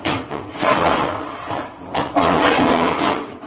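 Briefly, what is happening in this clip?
Kitchen cookware clattering and knocking as a large oven tray is dug out of a low cupboard, with a string of irregular knocks and two longer rattling, scraping spells.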